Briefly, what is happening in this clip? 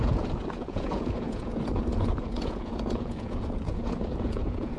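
Mountain bike clattering and rattling over a rough trail, with many small irregular knocks and a steady low rumble of wind on the microphone.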